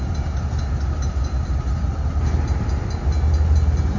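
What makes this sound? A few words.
diesel locomotive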